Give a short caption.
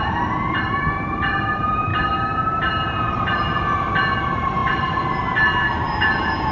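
Metra Electric bilevel electric multiple-unit train passing.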